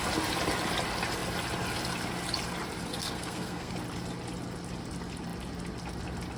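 Vinegar trickling from a small glass bowl into a pan of hot chicken adobo sauce, then the sauce bubbling quietly and slowly dying down.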